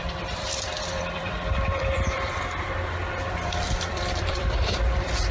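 Steady low outdoor rumble with a faint constant hum, and a few light knocks from the handheld phone being moved.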